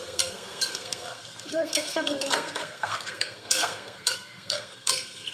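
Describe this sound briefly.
Sliced onions sizzling in hot oil in a steel pot, stirred with a metal spoon that scrapes and knocks against the pot.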